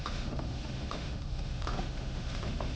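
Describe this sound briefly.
Shredded oil palm heart sizzling in a wok of hot oil and pounded chilli paste, stirred with a spatula that scrapes and clacks against the pan again and again over the steady sizzle.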